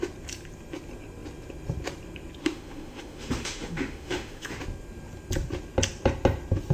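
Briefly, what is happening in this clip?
Close-up chewing and mouth sounds of a person eating fried egg with dal and rice by hand, along with fingers working the food on the plate. The sounds come as irregular small clicks and soft thumps.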